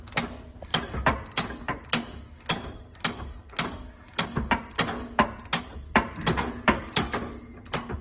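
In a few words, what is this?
ratchet wrench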